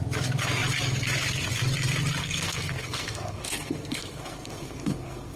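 Leaves and twigs of a tree rustling and crackling in quick irregular bursts as a small monkey climbs through the branches. The rustling is densest in the first three seconds, over a low steady hum, and there is a single sharp tap about five seconds in.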